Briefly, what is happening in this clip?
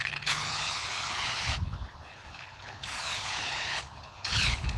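Large Rust-Oleum Turbo Can aerosol spraying clear coat: several bursts of hiss.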